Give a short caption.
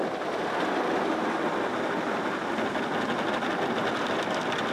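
Automatic car wash heard from inside the car.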